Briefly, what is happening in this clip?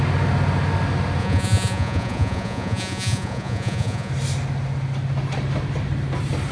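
A Canadian Pacific freight train rolls past.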